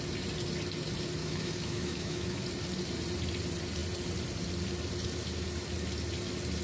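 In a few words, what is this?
water tap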